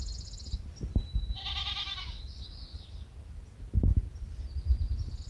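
A short, wavering, bleat-like animal call about two seconds in, between stretches of a high, rapidly pulsing buzzy trill, with a few low thumps.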